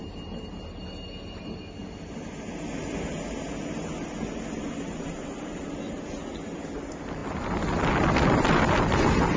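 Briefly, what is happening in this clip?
Passenger train running, heard from inside a carriage at an open barred window: a steady rumble of wheels on rail with wind buffeting the microphone.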